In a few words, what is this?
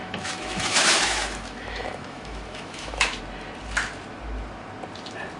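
plastic bag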